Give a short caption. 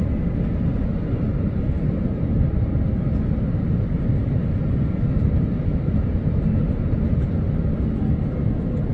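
Steady low rumble of an Airbus A350's cabin noise, engines and airflow.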